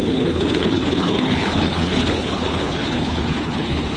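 Jagdpanzer Kürassier tank destroyer driving, its Steyr six-cylinder diesel engine running steadily under load with a low drone, easing off slightly as it moves away.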